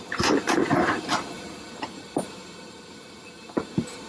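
Clear plastic CPAP helmet hood crinkling and its rigid plastic collar ring and tubing clicking as the helmet is pulled down over a head: a quick cluster of rustles and clicks in the first second and a half, then two single knocks.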